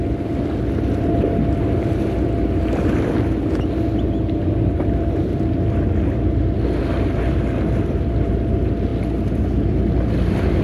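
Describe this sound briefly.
A motorboat's engine running steadily out on the water, heard through wind on the microphone and small waves washing against rocks.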